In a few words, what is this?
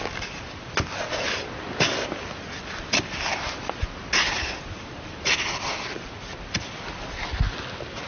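digging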